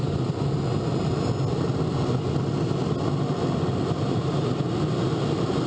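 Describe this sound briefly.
Model jet turbine engine running steadily, heard up close from beneath the airframe.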